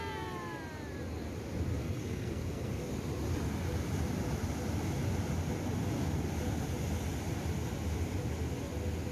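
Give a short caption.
Ocean surf breaking and washing over a rocky shore.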